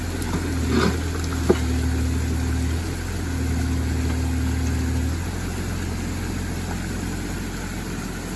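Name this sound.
excavator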